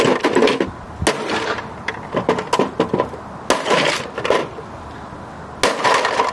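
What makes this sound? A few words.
hammer smashing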